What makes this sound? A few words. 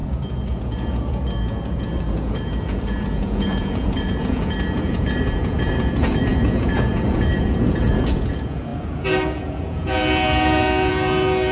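freight train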